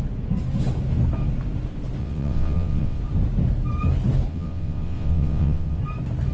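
Siemens Desiro electric multiple unit running along the track: a steady low rumble of wheels on rails and running gear.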